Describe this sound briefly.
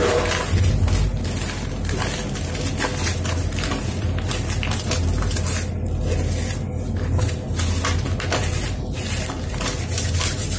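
Dry sand-cement powder scooped by hand and sifted through the fingers into a plastic bowl: a continuous gritty rustle full of small crackles.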